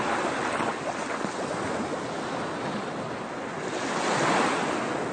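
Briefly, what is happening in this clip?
Concrete Genie floor grinder running, grinding epoxy coating off a concrete floor: a steady noisy grinding sound that swells louder several times.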